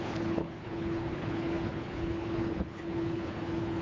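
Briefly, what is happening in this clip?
Kawasaki VN1500 Classic's V-twin engine idling steadily on a lift, with a steady hum over it and a few light clicks.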